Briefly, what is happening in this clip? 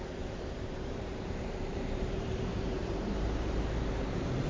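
Street traffic.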